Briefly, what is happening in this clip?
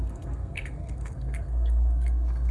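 A cat chewing wet food from a plate: a run of small, irregular wet chewing clicks.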